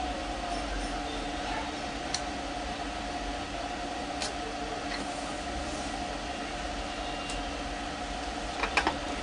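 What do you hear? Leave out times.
A steady mechanical hum with two steady tones runs throughout.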